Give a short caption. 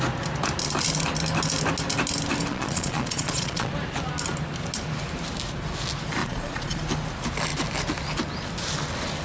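A wooden chopstick jabbed again and again into coarse granular bonsai soil in a small pot, giving faint gritty scratching and a run of small clicks as the soil is worked down around the roots during repotting.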